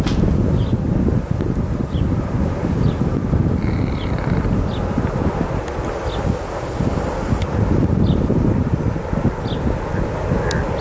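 Wind buffeting the microphone: a heavy, gusting low rumble that cuts off suddenly just before the end.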